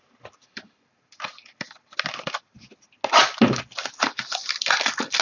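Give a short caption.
A foil baseball-card pack being torn open and its wrapper crinkled by hand, in irregular crackling bouts with short pauses.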